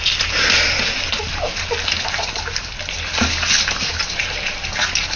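Three-week-old puppies eating soft minced meat from a stainless steel puppy feeding dish: faint wet smacking and lapping with small clicks, and a few brief squeaks.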